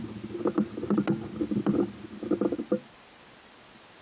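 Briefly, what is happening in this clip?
A hardwood cheese board knocking down onto plastic painter's pyramids and rocking on them as it is rubbed with an oiled rag: a few sharp knocks.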